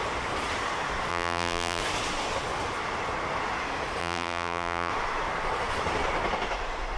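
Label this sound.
train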